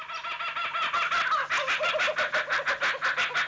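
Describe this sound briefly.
Laughing kookaburra calling.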